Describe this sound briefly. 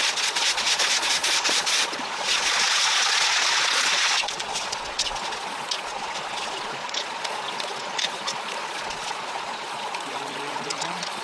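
Gravel and small stones rattling in a fossicking sieve as it is shaken, in three bouts of dense, rapid clicking.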